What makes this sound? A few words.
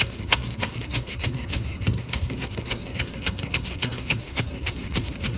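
mandoline slicer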